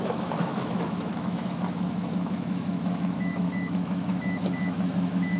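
Mitsubishi pickup's V8 engine idling with a steady low hum. Over the second half the cab's warning chime beeps in short high pairs.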